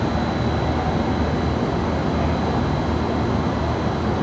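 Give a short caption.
Steady machine noise of a running three-layer blown film co-extrusion line: a constant rushing hum with a thin, steady high whine over it.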